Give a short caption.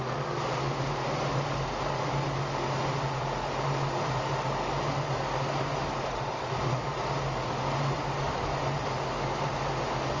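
The 1966 Sunbeam Tiger's rebuilt 260 cubic inch Ford V8 with a two-barrel carburettor idles steadily just after starting.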